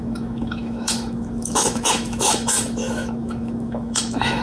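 Wet mouth sounds of eating stewed turkey neck bone by hand: short smacks and sucks as the meat is pulled off the bone, several in quick succession in the middle and a couple more near the end, over a faint steady hum.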